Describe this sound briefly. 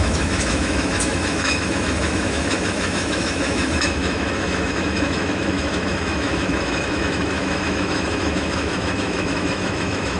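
Jar-washing machine running with a steady rattling mechanical noise, water spraying onto upturned glass jars, and the jars clinking sharply now and then as they move along the conveyor.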